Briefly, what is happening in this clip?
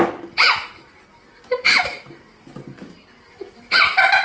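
A person laughing hard in several bouts of quick 'ha-ha-ha' pulses, with short pauses between them.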